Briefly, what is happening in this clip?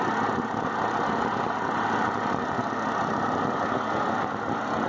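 Rail-welding preheating equipment for an SKV short-preheat thermit weld running with a steady, unbroken drone.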